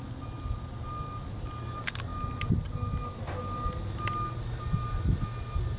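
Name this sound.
reversing beeper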